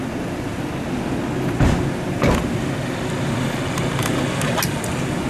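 Two dull thumps about half a second apart, nearly two seconds in, over a steady low outdoor hum. A few faint clicks follow near the end.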